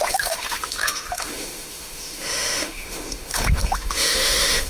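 Stream water splashing and trickling, with scattered small clicks, as a kandali fishing net is handled and lifted out of shallow water. A heavier splash comes about three and a half seconds in.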